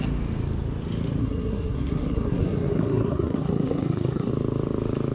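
A motor vehicle's engine running close by on the road, a steady low hum that grows louder about one and a half seconds in and holds.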